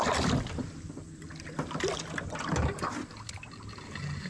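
A small hooked bass splashing at the water's surface as it is reeled in, loudest in the first half-second, then smaller scattered splashes.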